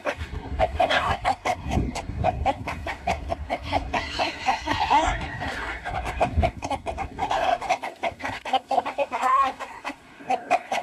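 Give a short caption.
A flock of chickens clucking and calling almost without pause.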